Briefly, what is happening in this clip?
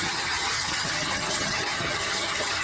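Clay pot of bugs simmering over a small wood fire, a faint steady hiss.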